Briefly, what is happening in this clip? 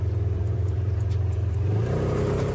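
Side-by-side UTV's engine running steadily as it drives along a dirt trail, a loud low drone heard from inside the open cab.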